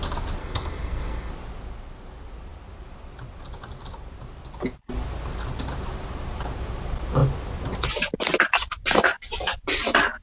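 Typing on a computer keyboard: a few faint, scattered keystrokes, then a quick, continuous run of key clicks starting about seven and a half seconds in.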